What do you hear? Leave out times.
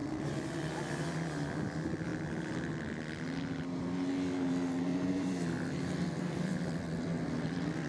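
Several off-road motorcycle engines racing together on a sand track, their pitch rising and falling as the riders open and close the throttle.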